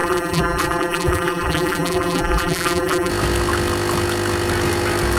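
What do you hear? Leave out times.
Arissto Happy Maker 2.0 capsule coffee machine's pump running with a steady hum as hot water streams into a ceramic cup, a plain-water rinse cycle before first use.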